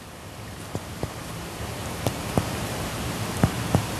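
Indirect finger percussion of the back of the chest: a middle finger striking the middle finger of the other hand laid flat on the bare back, in three pairs of quick taps about a second and a half apart. The taps are meant to bring out the resonant note of air-filled lung over the spaces between the ribs.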